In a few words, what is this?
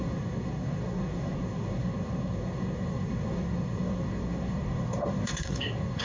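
fly tying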